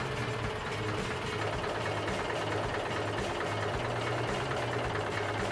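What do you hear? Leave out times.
Scania 141's 14-litre V8 diesel idling with a steady, even drone.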